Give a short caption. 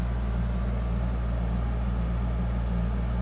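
Steady low background hum, unchanging throughout.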